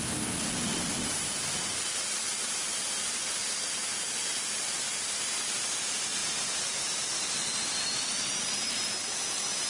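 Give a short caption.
Jet dragsters' turbine engines running at the starting line with a steady high whine.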